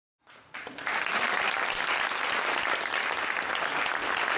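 Theatre audience applauding, starting about half a second in and quickly swelling to a steady, dense clapping.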